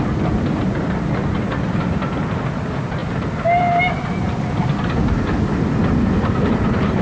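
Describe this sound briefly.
Distant steam locomotive hauling a train: a steady low rumble.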